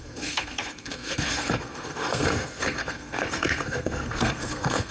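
Cardboard packaging rustling and scraping as a plastic Dyson V8 vacuum attachment is handled in its cardboard sleeve and box insert, with scattered light knocks and clicks that grow a little louder near the end.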